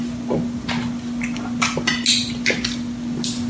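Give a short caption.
Scattered small clicks, crinkles and eating sounds at a meal table, among them a plastic water bottle being handled.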